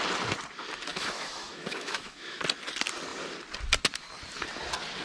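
Footsteps and rustling through ferns and forest-floor litter, with scattered sharp cracks and clicks of twigs and debris, a cluster of them with low thumps about three-quarters of the way through.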